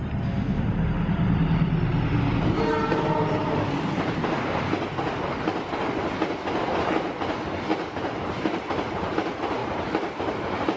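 Diesel-hauled passenger train passing at speed: a heavy low engine rumble, a brief horn blast about two and a half seconds in, then the coaches rushing by with wheels clattering over the rail joints.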